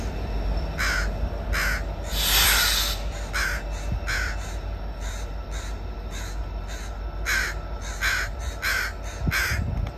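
Crows cawing over and over, a call every half second or so, with one longer call about two and a half seconds in. Beneath them runs the low rumble of a freight train rolling away, which drops off near the end.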